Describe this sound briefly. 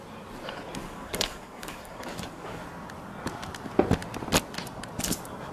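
Handling noise from a phone being moved about while recording, with its microphone rubbing and knocking against clothing: crackling fabric rustle and scattered sharp knocks.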